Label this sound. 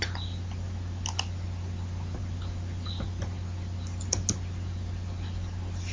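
mouse click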